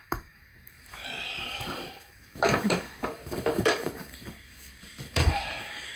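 Knocks and clatters of a gaming chair's parts being handled during assembly: the seat with its metal tilt-mechanism plate being moved and set down, with the sharpest knock about five seconds in.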